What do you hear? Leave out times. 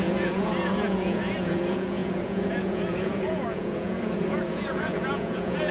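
Racing hydroplanes from a 2.5-litre inboard class running flat out on the course, heard as a steady engine drone that holds even throughout, with indistinct voices over it.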